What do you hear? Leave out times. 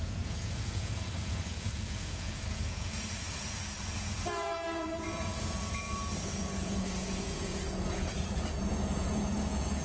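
BNSF coal train's lead SD70MAC locomotive sounding its air horn for a grade crossing: a long blast, a short one.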